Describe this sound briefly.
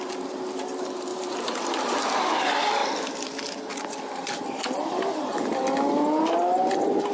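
Metal hand tools clinking and knocking as they are packed into a fabric tool bag, in many scattered light knocks.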